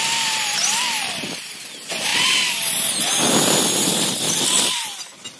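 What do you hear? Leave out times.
Heavy electric hand drill boring through a steel plate on a truck chassis rail. Its motor whine wavers in pitch as the bit bites, in several runs with brief stops between.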